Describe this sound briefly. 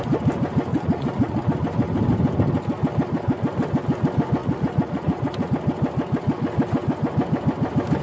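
Small engine of a motorized outrigger fishing canoe running steadily with an even, rapid beat as the boat moves under way.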